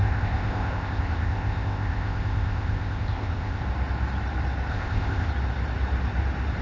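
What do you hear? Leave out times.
Mobile crane's diesel engine running at a steady low drone as the crane lowers a suspended rooftop AC unit onto a trailer.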